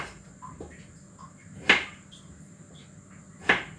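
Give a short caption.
Kitchen clatter at a counter.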